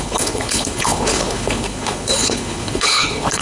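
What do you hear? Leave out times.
Stainless spoon and fork scraping and clinking against a ceramic plate of rice in many short, irregular clicks, some with a brief ring. Chewing sounds come in between the clicks.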